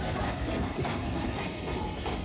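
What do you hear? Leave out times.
East Broad Top 2-8-2 No. 16 steam locomotive working under steam: a regular exhaust chuff that quickens and grows louder as the engine gets moving.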